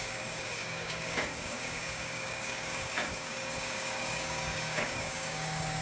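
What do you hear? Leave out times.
Electric-hydraulic car lift running steadily as it raises a car body.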